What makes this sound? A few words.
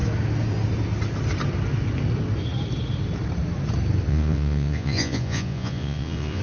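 metal utensils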